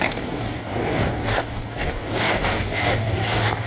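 Rustling and soft crackling as a person moves about: a puffy jacket and nylon tarp fabric brushing, dry fallen leaves crunching underfoot, with a few light ticks.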